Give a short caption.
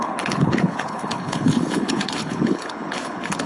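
Many small clicks, taps and light scrapes of fingers handling the dropper post's cable end and its metal-and-plastic actuator at the base of the post while fitting the cable in.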